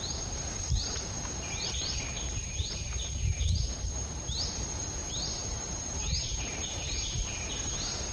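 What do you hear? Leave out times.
Outdoor ambience: a steady high-pitched insect drone.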